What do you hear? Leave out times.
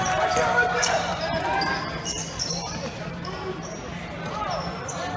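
Basketball game sounds in a gym: the ball bouncing on the hardwood, short squeaks and shouts from the court.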